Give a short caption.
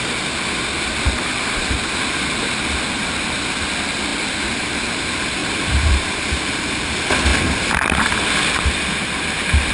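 Steady rush of a small waterfall pouring into a pool, with water sloshing close to the microphone. A few sharp knocks sound over it.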